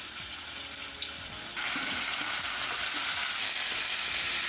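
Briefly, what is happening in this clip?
Food sizzling in an oiled frying pan while it is stirred, with occasional knocks of the utensil against the pan.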